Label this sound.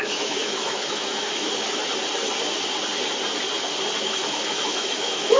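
dry ice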